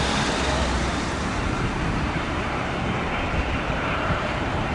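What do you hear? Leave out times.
Boeing 747-400 freighter's four jet engines and airframe on final approach with landing gear down.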